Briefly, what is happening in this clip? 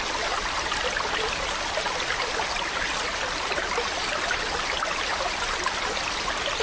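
Steady hiss with faint crackling, like a running stream, unchanging throughout.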